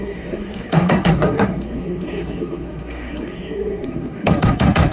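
A spatula clicking and scraping against a jar as cheese sauce is scooped out. There are two quick runs of clicks, one about half a second in and one near the end.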